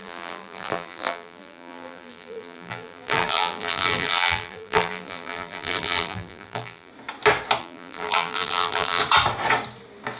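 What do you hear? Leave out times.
Chef's knife cutting raw chicken thighs on a glass chopping board: irregular scraping strokes and taps of the blade against the glass.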